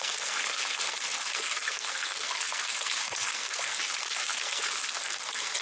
streamlet/stream
stream, streamlet